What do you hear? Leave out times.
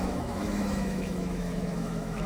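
Honda CB300R's single-cylinder engine pulling hard on the move.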